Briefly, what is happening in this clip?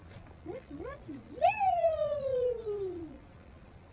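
A woman's wordless high-pitched calls to a puppy that is hard of hearing: a string of short rising squeaky sounds.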